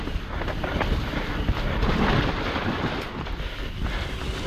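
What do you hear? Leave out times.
Wind buffeting the microphone of a camera on a downhill mountain bike running fast down a dirt trail. Tyres run over the ground and the bike rattles and knocks over bumps.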